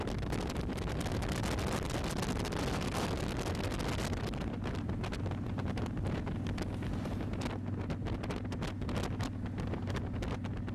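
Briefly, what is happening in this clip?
Motorcycle engine running at steady cruising speed, a low hum under gusty wind noise buffeting the microphone.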